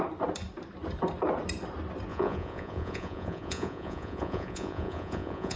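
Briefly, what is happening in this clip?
Front-loading washing machine tumbling a wash load.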